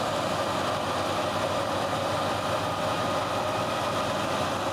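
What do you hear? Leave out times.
Tractor-powered wheat thresher running steadily while threshing wheat.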